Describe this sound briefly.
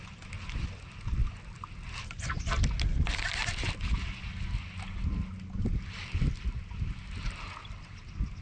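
Wind buffeting the camera microphone as a low rumble, with water lapping and sloshing against a boat hull and a few short clicks, and faint voices in the background.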